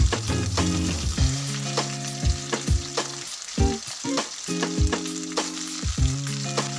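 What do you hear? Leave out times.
Egg sizzling and crackling in hot oil in an iron karahi, with a metal spatula stirring and scraping through it.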